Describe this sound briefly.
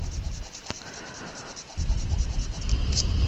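Zebra M301 mechanical pencil writing on spiral notebook paper: three short, faint stretches of graphite scratching.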